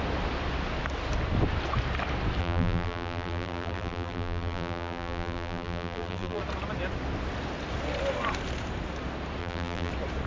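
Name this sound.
wind noise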